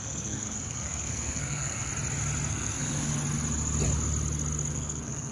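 A car driving, its engine and road noise a steady low rumble heard from inside the cabin, a little louder about three and a half seconds in. Crickets chirp steadily in the background.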